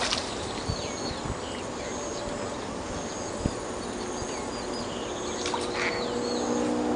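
Small birds chirping in short, falling calls several times over a steady outdoor hiss, with a few soft knocks. A low steady hum comes in near the end.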